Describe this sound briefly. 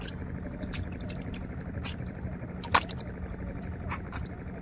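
Steady low hum of a running motor, under scattered light clicks and ticks as a handline is worked in a small wooden outrigger boat.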